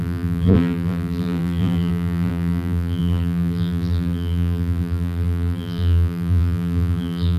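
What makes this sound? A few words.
ambience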